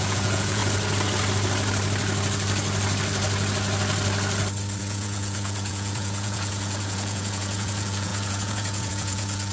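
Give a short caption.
Small oscillating engine running at speed, driving the wooden reduction gears and walking legs of a laser-cut strandbeest, with a steady hum and a fast mechanical clatter.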